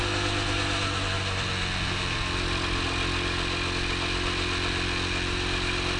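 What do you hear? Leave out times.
X19 super pocket bike's small single-cylinder engine running under way.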